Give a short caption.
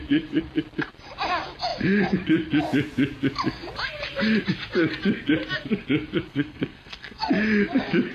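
A man and a baby laughing together.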